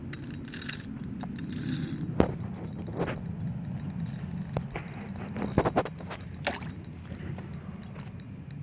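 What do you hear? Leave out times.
Clicking and scraping handling noise from a large spinning reel and rod held while playing a big fish.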